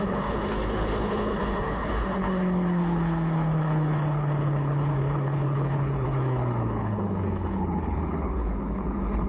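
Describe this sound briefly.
Motorcycle engine heard from on board while riding, over steady road and wind noise.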